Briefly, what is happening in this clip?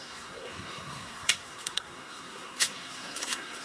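A small short-handled spade digging into loose soil.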